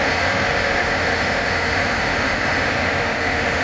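A steady mechanical hum, running evenly throughout with no distinct knocks or scrapes standing out.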